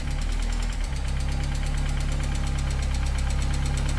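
Mercedes-Benz SLK230's supercharged 2.3-litre M111 four-cylinder idling. About a second in, it settles into a steady idle as the throttle plate is held slightly open by hand. With the throttle opened a few degrees it runs fine; closed, it hunts, because the throttle valve's stop is not programmed.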